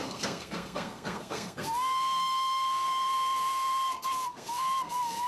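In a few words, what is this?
steam locomotive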